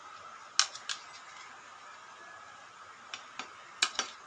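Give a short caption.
A metal spoon clinking and scraping against a plate and the rim of an aluminium pot as fish is pushed off the plate into the pot.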